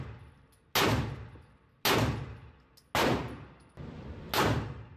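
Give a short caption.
Palmetto State Armory handgun fired repeatedly at an indoor range.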